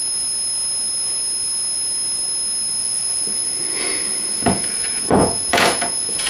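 A smartphone and a pen being set down on a hard tabletop: a light tap, then two sharper knocks about five and six seconds in, with a couple of small clicks after. A faint steady high-pitched whine sits under it throughout.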